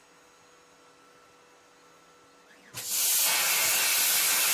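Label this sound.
plasma cutter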